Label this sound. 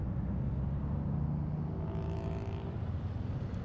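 motorcycle engine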